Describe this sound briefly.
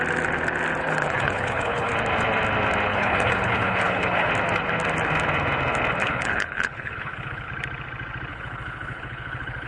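Car engine and road noise while driving, the engine note falling and rising again as the speed changes.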